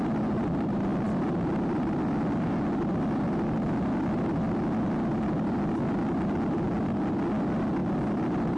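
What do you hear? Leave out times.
Steady, deep cabin noise of a Boeing 737-800 in its climb after takeoff: its CFM56 jet engines and the airflow over the fuselage, heard from a window seat inside the cabin.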